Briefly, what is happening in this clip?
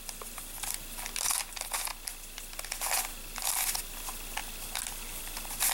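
Face-turning octahedron twisty puzzle being turned by hand through a repeated move sequence.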